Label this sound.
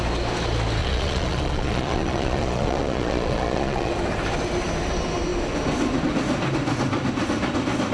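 train whistle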